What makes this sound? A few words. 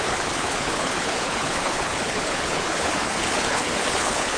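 rain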